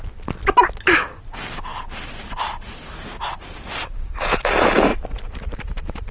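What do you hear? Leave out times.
A person slurping instant ramyeon noodles in a series of sucking slurps.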